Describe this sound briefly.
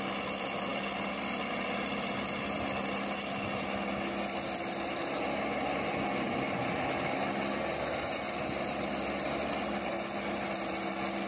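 Diesel engine of a Hitachi wheeled excavator running steadily while it digs, its note shifting a few times with the load, with other excavators working nearby.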